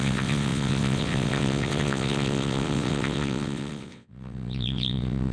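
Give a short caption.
Steady low droning hum with short bird chirps over it.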